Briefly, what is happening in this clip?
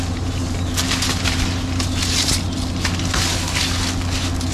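Machete chopping sugarcane: a few single sharp chops.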